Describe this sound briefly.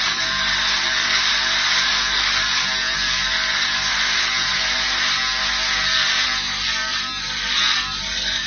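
Electric hair clippers buzzing as they cut beard and neck hair.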